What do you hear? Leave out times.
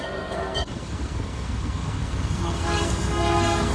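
Locomotive air horns sounding in a series of separate clips, each blast a steady multi-note chord.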